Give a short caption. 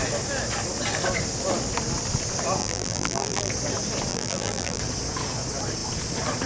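Outdoor tennis-court ambience: faint distant voices and a few scattered light knocks over a steady high-pitched drone.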